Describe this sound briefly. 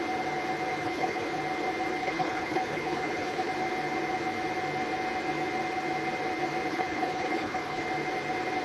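Steady hiss of a CCTV recording's audio track, with two constant high whining tones and no distinct events.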